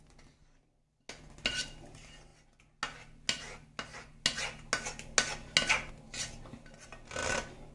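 A plastic ladle scraping and tapping against a metal kadai as thick curry is scraped out into a glass bowl: irregular scrapes and taps, starting about a second in.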